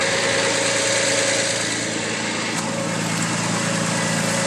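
Ford 300 inline-six (4.9 L) engine idling steadily while it warms up.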